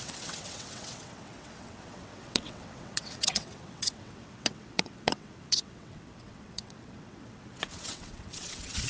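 Rustling of dry leaves and twigs, with a scattered run of about ten short, sharp snaps and cracks in the middle, as dry wood is handled and broken.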